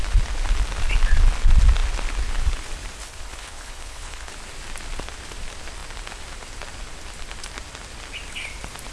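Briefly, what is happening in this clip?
Light rain falling steadily.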